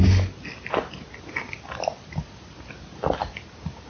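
Close-miked chewing of a mouthful of shawarma, with short wet mouth smacks and small clicks at irregular moments. A short breathy mouth sound comes right at the start.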